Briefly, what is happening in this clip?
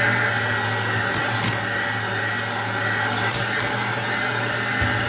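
Electric hand mixer running steadily at speed, its beaters whipping egg whites and sugar into a firm meringue in a glass bowl, with scattered sharp clicks.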